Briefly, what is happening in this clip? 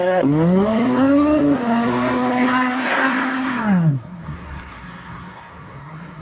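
Ford Mustang engines revving hard in about four surges, each rising and falling in pitch, with tyres squealing and skidding through burnouts and slides.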